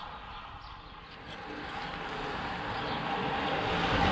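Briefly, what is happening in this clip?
A time-trial bicycle with a rear disc wheel approaching and passing close.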